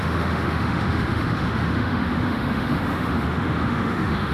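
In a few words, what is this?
background noise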